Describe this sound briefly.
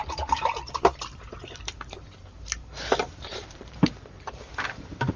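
Close-miked wet eating sounds of ripe mango slices being bitten and sucked, with scattered small mouth clicks and smacks.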